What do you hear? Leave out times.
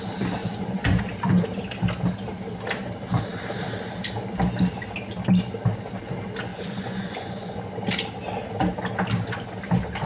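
Pot of thick Nigerian tomato stew simmering, with quiet, irregular soft plops and pops as bubbles break the oily surface, over a faint steady hum.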